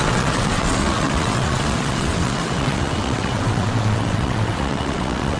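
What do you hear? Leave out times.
Street traffic noise as a car drives past close by and away.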